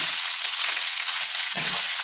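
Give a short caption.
Chinese cabbage, carrots, sausage and meatballs sizzling in a stone-coated frying pan as a spatula stirs and turns them, with frequent short knocks and scrapes of the spatula against the pan over a steady hiss.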